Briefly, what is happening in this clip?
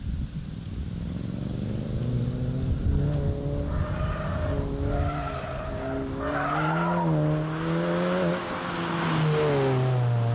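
VW MK7 GTI's turbocharged four-cylinder with a Corsa cat-back exhaust, accelerating hard. The engine note climbs in several rising runs.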